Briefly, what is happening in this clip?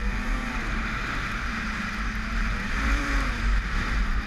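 Arctic Cat M8000 snowmobile's two-stroke twin engine revving up and down over and over as the sled is ridden through deep powder. A steady rushing hiss of snow and wind runs under the engine.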